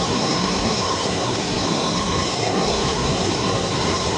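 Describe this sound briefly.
CNC vertical milling machine's spindle running and its cutter milling a workpiece clamped in a vise.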